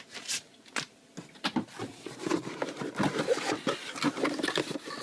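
Cardboard packaging being handled inside a laptop box: flaps of the insert lifted and folded, with scattered taps, clicks and scrapes that come thick and fast from about one and a half seconds in.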